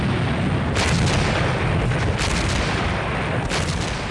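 Battle sound of gunfire and artillery: several sharp blasts, roughly a second or more apart, over a continuous low rumble.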